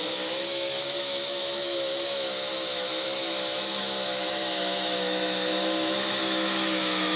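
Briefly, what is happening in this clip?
Pickup truck's engine held at high revs under heavy load as it drags a weighted pulling sled.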